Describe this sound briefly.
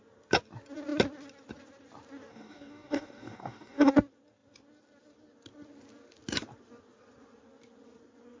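Honeybees buzzing steadily around their exposed nest.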